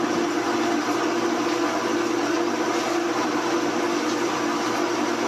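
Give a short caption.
Large pillar drill press running: a steady, loud machine hum with a few faint clicks.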